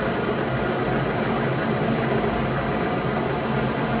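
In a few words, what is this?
lathe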